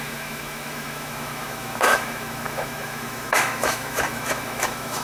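Chef's knife chopping raw shrimp on a plastic cutting board: two sharp knocks of the blade against the board about a second and a half apart, starting about one and a half seconds in, then a run of lighter, quicker taps.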